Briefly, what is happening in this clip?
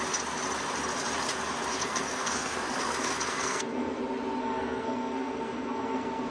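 Tractor engine running steadily under load while driving a RhinoAg TS10 ten-foot flex-wing rotary cutter through tall weeds.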